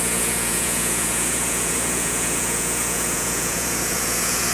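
Industrial pulverizer grinding machine running steadily while being fed material: a loud, even motor whir with a constant hiss.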